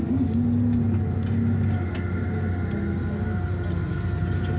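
A tour coach's engine running steadily as it drives, with a low, even hum.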